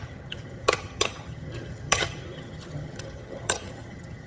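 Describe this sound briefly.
A metal serving spoon clinking against a ceramic bowl as chopped fruit dressed in mayonnaise is tossed and stirred.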